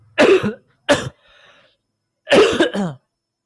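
A person coughing three times, loudly, the last cough the longest.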